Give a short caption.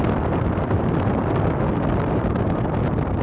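A vehicle driving on a mountain road: the steady rumble of engine and tyres, with wind buffeting the microphone.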